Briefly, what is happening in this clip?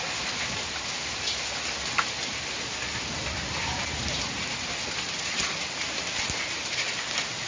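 Hail and heavy rain falling on hard, wet paved ground: a steady hiss with scattered sharp ticks from hailstones striking.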